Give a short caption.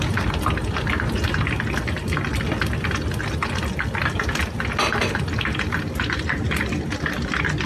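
Oil crackling and spitting faintly in a frying pan, a steady scatter of small pops.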